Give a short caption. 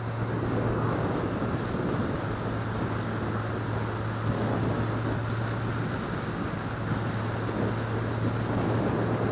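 Motorcycle engine running steadily at cruising speed, heard from the riding bike, under a heavy rush of wind and road noise.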